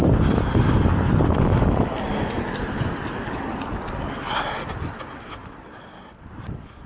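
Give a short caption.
Gusty wind buffeting the camera microphone as a low, uneven rumble.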